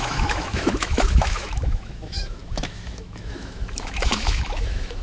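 A hooked bass thrashing and splashing at the water's surface beside the boat during the fight: irregular sharp splashes, with a low rumble underneath.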